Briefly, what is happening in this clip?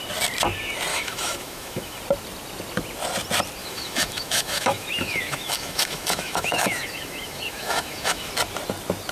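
Knife cutting an onion on a wooden cutting board: irregular sharp taps of the blade striking the board, some much louder than others.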